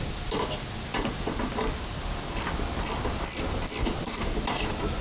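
Light, irregular metallic clicks and taps, about a dozen, from hands working an oil-line fitting on an oil cooler. The sharpest click comes near the end.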